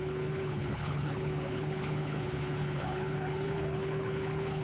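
New Holland TM120 tractor's diesel engine running steadily under load while pulling a plough, heard from inside the cab as an even drone.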